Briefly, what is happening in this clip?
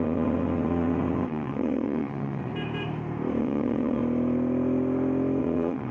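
Bajaj Pulsar F250's single-cylinder engine and exhaust under way, revving up hard again and again with a break at each upshift.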